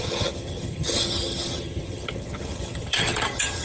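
Black metal fence gate being handled: a quick cluster of sharp metallic clanks and clicks from the gate and its latch about three seconds in, after soft rustling.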